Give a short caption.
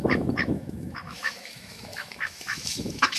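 Poultry calling in many short, repeated notes.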